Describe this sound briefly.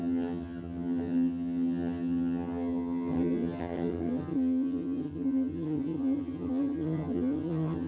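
Dirt bike engine pulling up a steep dirt trail climb, revs rising and falling with the throttle.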